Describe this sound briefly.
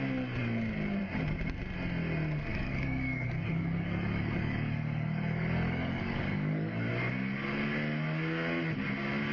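Suzuki SV650S's V-twin engine heard onboard during a track lap, its revs climbing and falling several times as it accelerates, shifts and slows, over steady wind noise.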